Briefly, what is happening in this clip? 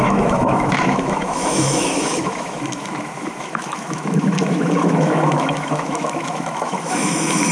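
Scuba diver breathing through a regulator, heard underwater.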